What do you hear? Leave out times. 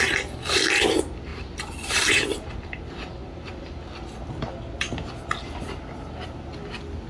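Biting into and chewing watermelon.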